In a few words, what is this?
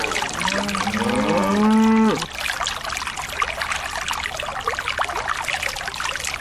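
cow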